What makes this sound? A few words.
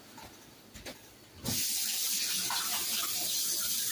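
faucet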